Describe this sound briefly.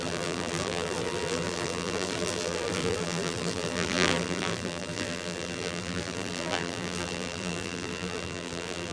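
Diesel-hauled freight train passing close by.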